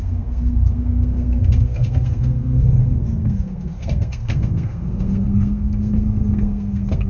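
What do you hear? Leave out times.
Double-decker bus's engine and drivetrain running, heard inside the cabin, its tone dipping and rising as the bus turns and slows, with light clicks and rattles throughout.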